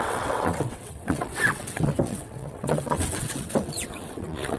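A string of irregular knocks, taps and scrapes on a small fibreglass boat's deck as a freshly landed kingfish and its lure and tackle are handled.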